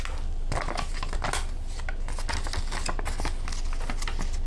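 Paper instruction sheet crinkling and crackling as it is handled and smoothed flat by hand, in irregular sharp crackles.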